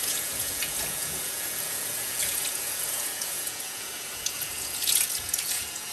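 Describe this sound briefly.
Handheld shower head spraying water onto a wet malamute's legs and into the bathtub: a steady hiss of running water, with a few sharper splashes in the latter part.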